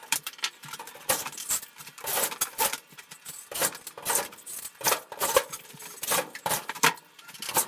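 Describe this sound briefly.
Metal ceiling track for a drywall partition frame being handled and fitted overhead.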